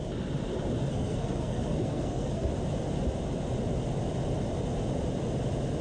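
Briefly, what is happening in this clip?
Steady rushing and rumbling of flowing river water, a continuous low noise with no clear events.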